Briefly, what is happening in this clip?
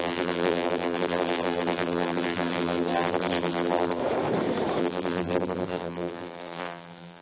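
EN57 electric multiple unit running along the line, heard on board: a steady, loud rumble of wheels on rail and running gear.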